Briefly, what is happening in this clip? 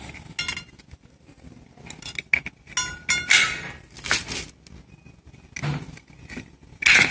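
Metal clinks, clicks and scrapes of motorcycle drum brake shoes being worked onto the brake backing plate by hand, coming in irregular bursts.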